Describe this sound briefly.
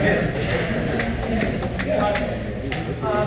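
Table tennis balls clicking sharply and irregularly off paddles and tables from several rallies going on at once.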